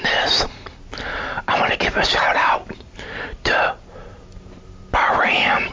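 A man whispering close to the microphone in short bursts with pauses between them.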